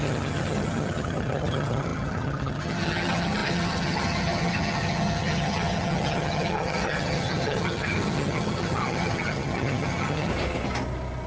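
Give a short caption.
Vehicle engine running with a steady low drone.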